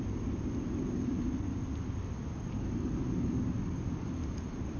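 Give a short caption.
Steady low rumble of wind on the microphone of a kayak-mounted camera.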